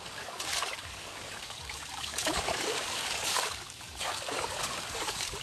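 Water splashing and trickling in several surges as people wade and drag a fishing net through a shallow canal.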